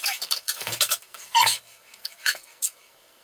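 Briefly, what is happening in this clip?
Plastic parts of a Smarter Flush dual-flush valve assembly clicking and rattling as they are handled.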